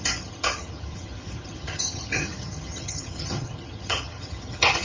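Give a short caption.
Budgerigars gnawing at a piece of cork bark.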